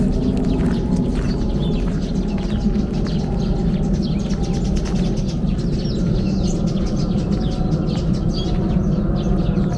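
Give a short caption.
Small birds chirping in the park trees, with the steady crunch of footsteps on a dirt path as someone walks along it.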